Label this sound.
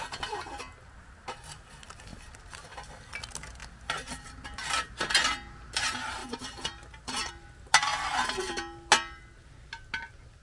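shovel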